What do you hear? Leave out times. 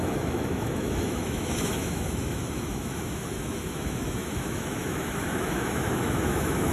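Ocean surf breaking on a pebble beach.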